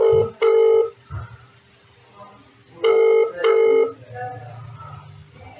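Ringback tone of an outgoing phone call heard through a mobile phone's speakerphone: a double ring, heard twice about three seconds apart.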